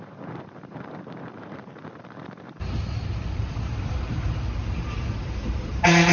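Road hiss inside a moving car, then a vehicle engine running with a low rumble. Near the end a single short, loud vehicle horn blast.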